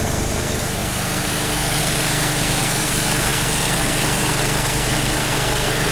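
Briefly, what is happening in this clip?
Steady machinery noise from a drilling-mud solids-separation unit running, with engine hum and vibrating shaker screens throwing off wet cuttings.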